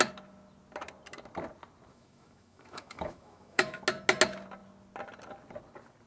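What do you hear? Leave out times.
Torque wrench ratcheting on a car wheel's lug nuts.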